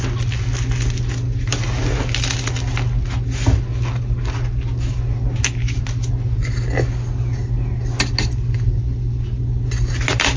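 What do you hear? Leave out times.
Hands squeezing and crumbling pieces of a dyed gym chalk block, a continuous dry crunching and crackling with a few sharper cracks.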